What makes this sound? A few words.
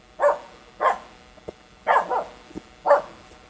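dog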